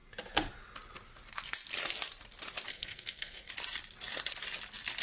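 Cellophane shrink wrap crinkling and tearing as it is peeled off a plastic CD jewel case, a dense crackle that grows busier after the first couple of seconds, with one sharp click about half a second in.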